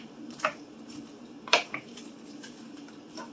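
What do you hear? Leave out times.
A utensil tapping and clinking against a pan as a chicken and vegetable stir-fry is stirred, in scattered, irregular taps over a steady low hum.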